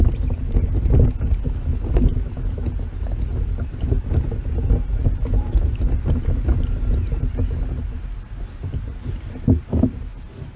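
Wind buffeting the microphone as a low rumble, with soft knocks and scrapes now and then and two sharper knocks near the end.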